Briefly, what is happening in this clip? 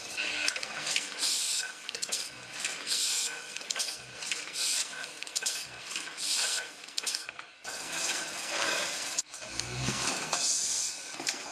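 Automatic platen letterpress printing press running, a steady rhythmic mechanical clatter of repeated sharp clacks as its gripper arms feed sheets through an impression.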